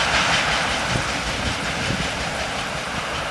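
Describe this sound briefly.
Freight train of rail tank cars rolling past close by, wheels clacking on the rails.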